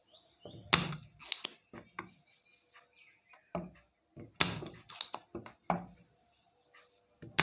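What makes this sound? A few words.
desoldering pump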